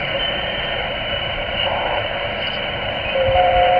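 Xiegu G90 HF transceiver's speaker giving receiver hiss and static on the 20-metre band in upper sideband, the noise confined to a narrow voice-width band, as the dial is stepped up through the frequencies. Near the end two steady whistle tones sound together for about a second, louder than the hiss.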